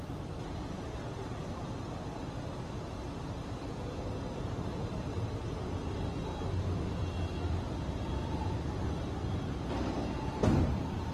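Helsinki Metro M300 train standing with its doors shut, then starting off and rolling past the platform: a steady background rumble, with a low hum and running noise building from about halfway through. A sharp thump comes about ten and a half seconds in.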